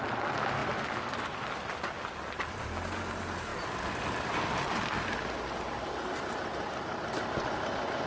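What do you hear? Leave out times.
Mercedes-Benz E-Class estate taxi rolling slowly in over a gravel drive: steady crunching of tyres on gravel under a low engine note, with scattered small clicks and knocks.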